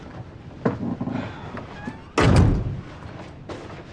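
Front door of a flat shutting with one heavy thud a little past halfway, after a lighter click and some rustling of people coming in.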